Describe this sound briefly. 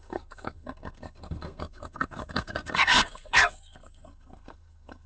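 Wild boar grunting and snuffling in quick short pulses at the car window.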